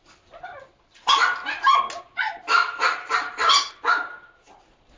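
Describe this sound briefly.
French bulldogs barking as they play-fight.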